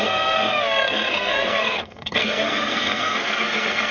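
Cordless drill with a 1/4-inch bit boring a hole through a plastic drain pipe: the motor whines up to speed and runs steadily, stops briefly about two seconds in, then runs again.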